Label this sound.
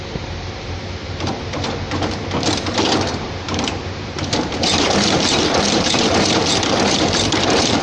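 packing machine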